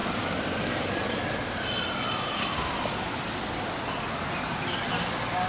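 A siren wailing slowly up and down, one rise and fall about every four to five seconds, over steady city traffic noise.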